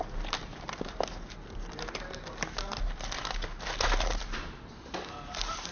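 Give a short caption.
A cardboard trading-card hobby box is pulled open.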